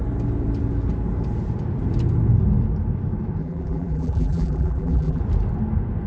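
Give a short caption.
Steady low engine and road rumble of a car driving on a highway, heard from inside the cabin, with a few faint clicks.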